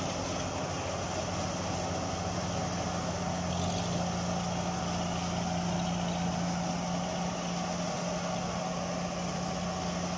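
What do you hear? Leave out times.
Kubota combine harvester's diesel engine running steadily under load as the tracked machine works its way through deep paddy mud.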